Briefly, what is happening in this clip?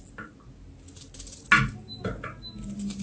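Knife slicing a red onion by hand, with pieces dropping into a steel bowl: a few short, sharp clicks and taps.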